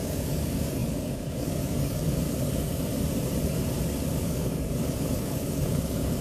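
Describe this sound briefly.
Hot-air balloon's propane burner firing in one long, steady roar.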